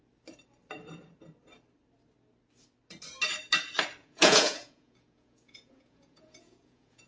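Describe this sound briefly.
Serrated bread knife sawing through the crust of a pumpkin loaf.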